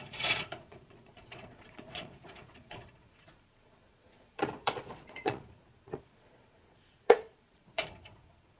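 Glass mason jars being set down into a metal pressure canner, knocking and clinking against one another and the pot in a scatter of sharp knocks. There is a small cluster about halfway through, and the sharpest knock comes near three-quarters of the way in.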